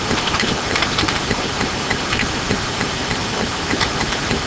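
Computer keyboard typing: faint, irregular keystrokes, with one sharper click near the end.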